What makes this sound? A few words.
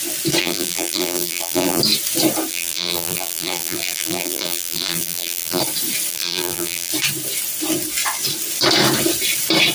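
stir-frying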